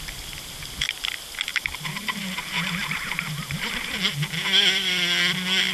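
Sound recorded underwater at depth: a low wavering hum, sharp clicks about a second and one and a half seconds in, and a buzzing whine with faint overtones from about four and a half seconds in.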